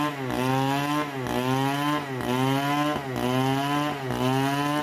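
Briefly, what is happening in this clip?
STIHL chainsaw ripping lengthwise along an old palm trunk.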